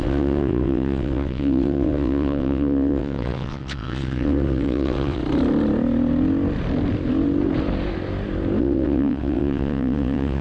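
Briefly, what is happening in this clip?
KTM EXC 250 F single-cylinder four-stroke enduro motorcycle engine under way off-road, its revs rising and falling continuously as the throttle opens and closes. A few short knocks stand out against the engine, and there is a steady low rumble underneath.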